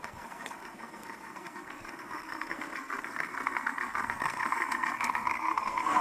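Toy radio-controlled monster truck's motor running with a high, fast buzz, growing louder over the last few seconds as the truck comes up close.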